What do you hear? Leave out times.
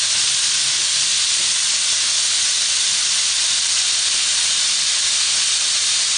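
Stainless steel pressure cooker whistling.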